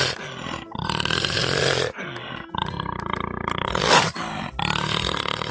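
Leopard roaring: about four drawn-out roars in a row, each roughly a second long, the loudest a little over three and a half seconds in.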